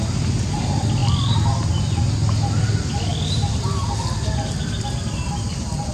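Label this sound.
bird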